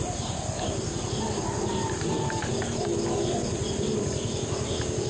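Steady high-pitched drone of an insect chorus, with a few faint short chirps about two to three seconds in.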